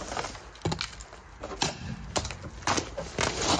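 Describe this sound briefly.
Breaker bar and socket knocking and clicking on a truck's stiff wheel nuts while they are forced loose by foot on the bar and the socket is moved from nut to nut.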